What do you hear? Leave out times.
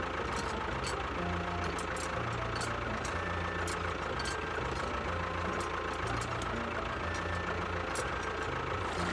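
A motor running steadily, with a dense crackle of sharp clicks throughout.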